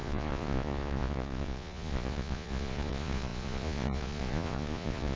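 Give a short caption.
Wind and propeller wash rushing over the GoPro microphone of a 3DR Solo quadcopter in flight.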